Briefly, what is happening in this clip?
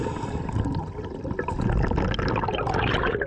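Scuba diver breathing through a regulator underwater: exhaled bubbles gurgling and rushing past the mask, in several long stretches with short quieter gaps between breaths.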